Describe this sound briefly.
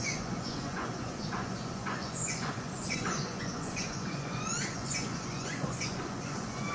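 Birds chirping.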